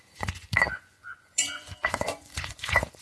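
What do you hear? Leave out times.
About a dozen irregular sharp knocks, each with a short ring.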